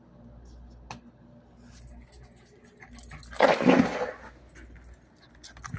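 A dog barks once, loudly, a little over halfway through, with a few faint clicks and knocks before and after.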